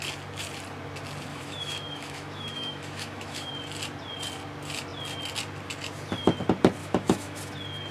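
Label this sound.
lead pellets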